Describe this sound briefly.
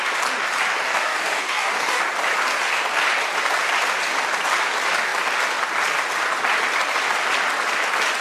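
A theatre audience applauding steadily, many hands clapping at once.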